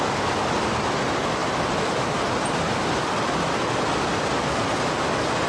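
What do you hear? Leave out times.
Floodwater rushing through a street in a fast, turbulent torrent.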